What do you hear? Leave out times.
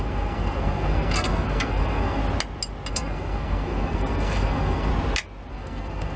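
Hand wrench and socket clinking against the alternator bracket and bolts of a CAT C15 diesel as the bolts are loosened.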